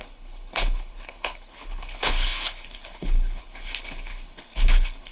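A cardboard trading-card box being torn open by hand: a sharp snap about a second in, then a short rip around two seconds in, and dull thumps as the box is handled, the loudest near the end.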